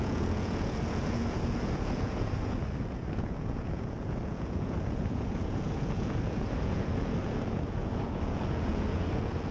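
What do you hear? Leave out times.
Stock car's engine racing at speed, heard from on board the car, its pitch rising and falling as it is driven around the track.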